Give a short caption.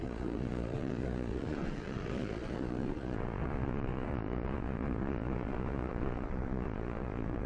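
Steady rush of wind on the microphone, with road and engine noise from a 2023 Suzuki GSX-8S ridden at speed.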